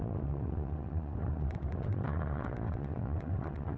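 Wind buffeting the microphone: a steady low rumble, with a few faint clicks scattered through it.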